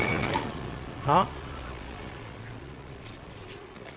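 Kubota L3602 tractor's diesel engine shutting down after the key is switched off, its running sound fading out over about two seconds.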